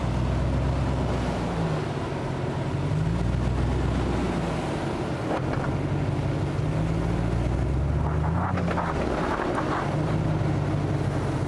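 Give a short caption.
Jeep Grand Cherokee WJ engine under load while crawling off-road.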